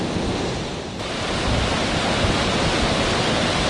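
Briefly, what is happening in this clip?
Fast mountain river rushing over boulders in white-water rapids, a loud steady rush.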